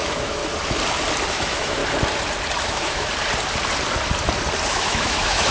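Shallow sea water washing and lapping among mangroves, a steady hiss with no distinct splashes, as the tide seemingly comes in.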